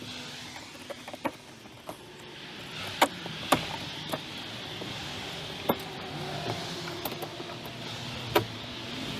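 Irregular sharp knocks and cracks, about seven in all, as old wooden fascia trim is worked loose by hand along a roof edge, over a steady background of distant traffic.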